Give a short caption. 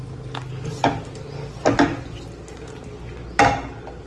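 Spoon stirring a milk-based gravy in a kadhai as milk is added a little at a time, with about eight sharp knocks of the spoon against the pan scattered through it.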